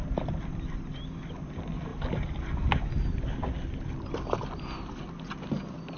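Boat on open water with its motor humming steadily and wind buffeting the microphone, with occasional knocks.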